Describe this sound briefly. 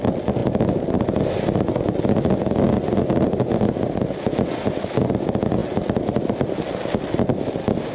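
Fireworks display in a continuous barrage: aerial shells and ground batteries firing and bursting in a dense, unbroken rapid succession of booms and bangs, loud and steady throughout.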